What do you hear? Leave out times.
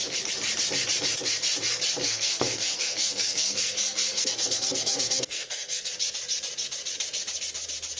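Abrasive sanding strip drawn back and forth around a wooden shovel handle, shoeshine-style: a rapid, even rasping hiss of strokes.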